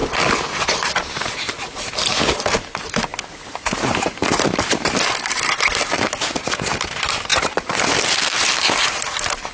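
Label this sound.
rustling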